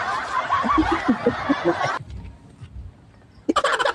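Crowd laughter, many voices at once, that cuts off suddenly about two seconds in; after a short pause a second burst of quick, pulsing laughter starts near the end.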